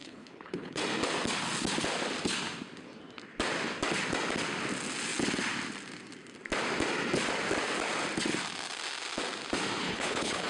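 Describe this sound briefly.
Fireworks display: aerial shells bursting one after another with sharp bangs, the crackle of burning stars filling the gaps between them.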